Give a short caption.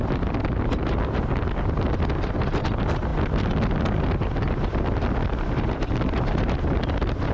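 Heavy wind buffeting on the microphone in the open-top 2019 Mazda Miata MX-5 at track speed, with the car's engine running underneath.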